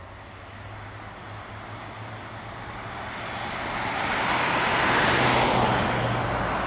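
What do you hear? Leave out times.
Ex-Soviet tram car passing by.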